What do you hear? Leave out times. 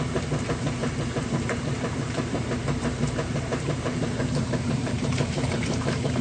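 Top-load washing machine running, a steady motor hum with a fast, even clatter as the water churns in the tub.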